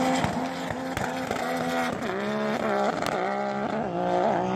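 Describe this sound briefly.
Racing jet ski engine running at high revs, its pitch dipping and recovering several times during the run.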